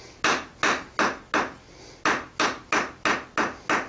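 Hand hammer striking a hot steel bar on the face of an anvil, about three blows a second: four blows, a short pause, then six more, each with a brief ring. The smith is smoothing lumps out of the bar.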